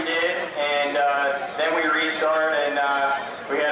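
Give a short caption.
A man speaking into a handheld microphone: continuous talk with short pauses and no other sound standing out.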